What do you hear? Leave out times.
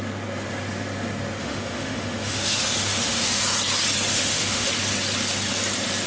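Marinated chicken halves going into oil heated until very hot in a frying pan.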